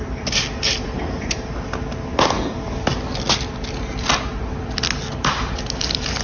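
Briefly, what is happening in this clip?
Plastic packaging being handled: thin plastic packets crinkling in short bursts, with scattered sharp clicks of small clear plastic nail-charm boxes being opened and set down.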